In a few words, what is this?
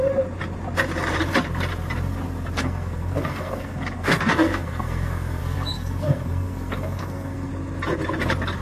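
backhoe loader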